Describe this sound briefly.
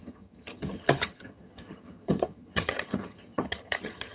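Stiff clear plastic clamshell packaging being handled and pried open: irregular clicks, crackles and snaps of the plastic.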